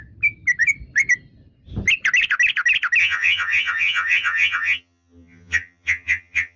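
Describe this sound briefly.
Caged yellow-vented bulbul (trucukan) singing hard: long runs of quick, repeated chirping notes, broken by short pauses.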